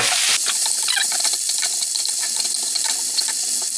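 Seasoned diced pork sizzling in chili-flake oil with scallion and onion in a coated pot, stirred with a spoon that clicks and scrapes. About half a second in, the sizzle turns thinner and quieter, with scattered sharp ticks.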